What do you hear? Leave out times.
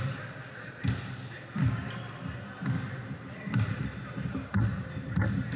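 Basketball bouncing on a court floor.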